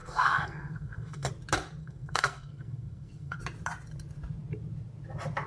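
Plastic toy knife cutting a velcro-joined toy plum: a short rasp as the halves come apart, then hard plastic toy pieces clicking and knocking against a plate several times.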